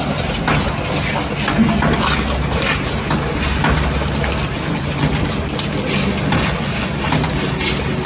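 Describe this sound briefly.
Baby capybara chewing cabbage leaves.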